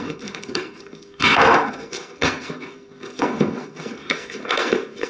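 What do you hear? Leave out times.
A small cardboard retail box with a plastic blister inside being cut open with a pocket knife and pulled apart by hand: irregular scraping, tearing and crinkling of card and plastic.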